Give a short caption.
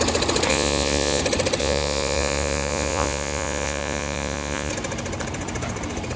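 Old red farm tractor's engine running as it drives off pulling a trailer, a steady rapid knocking beat.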